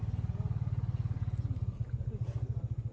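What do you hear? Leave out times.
A low, steady engine rumble with a rapid, even throb, and faint voices in the background.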